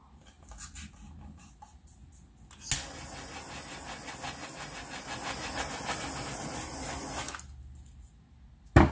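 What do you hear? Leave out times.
Handheld heat gun running, a steady fan whir and hiss of blowing air.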